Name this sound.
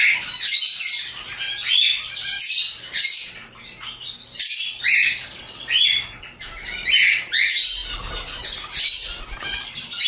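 canary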